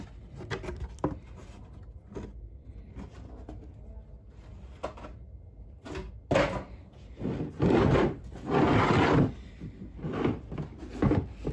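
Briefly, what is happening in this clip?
Unboxing handling noise: a cardboard box sliding and rustling against a hard plastic carry case.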